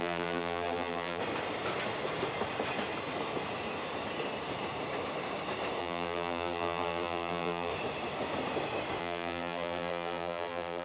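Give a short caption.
A JR Freight EF66 100-series electric locomotive passes hauling a long container freight train.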